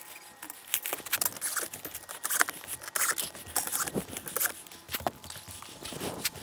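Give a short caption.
Irregular clicks, taps and knocks of IronRidge XR aluminium solar racking rails and their roof mounts being handled and set in place.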